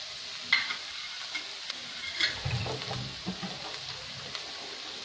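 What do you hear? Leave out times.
Vegetables and ginger-garlic paste sizzling in oil in a steel wok on high flame, a steady hiss. A metal ladle clinks against the pan a few times.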